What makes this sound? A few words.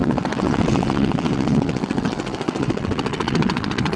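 helicopter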